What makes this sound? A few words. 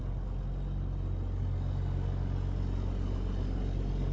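combine engine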